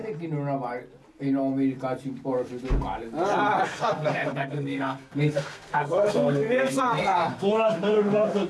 Vank, Arménie - To the monastery
After a terrible storm, some farmers took a car and went here, at the monastery. The old church is on the top of a volcano. They prayed during 10 minutes. Some other people are here. Nobody knows nobody, but everybody discuss. They opened a vodka bottle and give food each others.